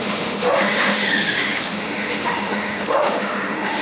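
Soft, wet mouth sounds of rice and curry being eaten by hand: faint smacking and chewing, with a sharp click just before the end.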